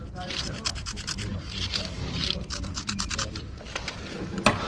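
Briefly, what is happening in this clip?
Hammer driving a nail into a wooden board.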